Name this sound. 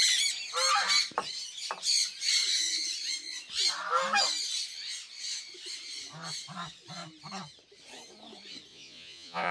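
goose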